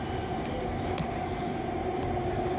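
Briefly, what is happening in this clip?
Sydney Trains Tangara electric train running, heard from inside the carriage: a steady rumble with a whine that slowly drops in pitch.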